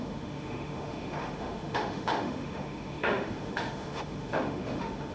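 Metal spoon clinking and scraping against a glass mixing bowl while stirring a thick masala paste, a string of irregular clinks starting about a second in.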